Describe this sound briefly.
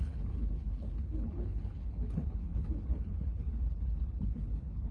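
Steady low running rumble of an Indian Railways express train at speed, heard from inside a closed air-conditioned coach.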